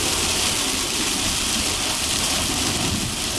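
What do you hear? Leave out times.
Heavy rain on a car driving in a downpour: a steady, even hiss of rain, with the car's tyre and engine noise underneath.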